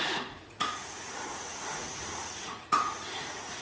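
Steam-generator iron releasing steam onto cotton fabric: a sharp hiss at the start, a steadier, quieter hiss for about two seconds, then another sharp hiss about three seconds in.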